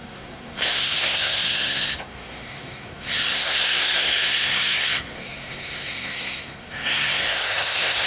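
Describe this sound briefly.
Camping gear being handled.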